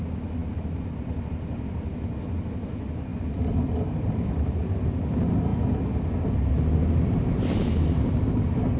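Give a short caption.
Cummins ISL9 diesel engine of a 2011 NABI 416.15 transit bus heard from on board, running with a steady low drone.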